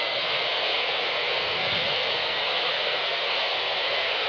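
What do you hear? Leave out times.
Steady radio static hiss from an aircraft-band radio receiver, with no transmission coming through.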